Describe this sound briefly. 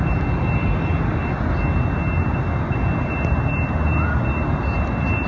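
Low, steady rumble of a distant approaching commuter train, with a thin, steady high-pitched tone over it.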